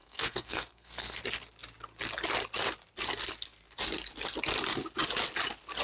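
Plastic packaging bag being handled and pulled open by hand, crinkling and tearing in quick irregular rustles with short pauses.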